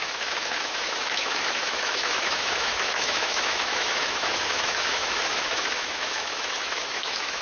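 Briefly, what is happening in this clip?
Steady rain-like hiss with scattered faint ticks.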